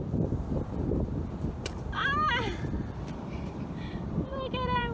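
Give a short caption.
Wind buffeting the microphone in uneven low rumbling gusts.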